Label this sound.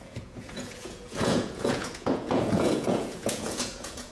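gas torch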